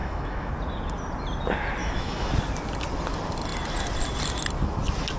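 Wind rumbling on the microphone, with a few sharp clicks and ticks about four to five seconds in.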